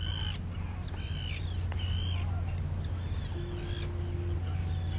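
Birds over the water calling repeatedly: short, arched, high-pitched calls, roughly one a second, over a steady low rumble.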